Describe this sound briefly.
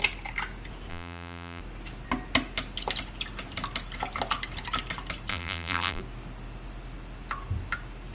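Kitchen prep sounds.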